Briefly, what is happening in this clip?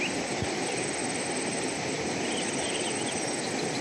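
Outdoor ambience by a still reservoir.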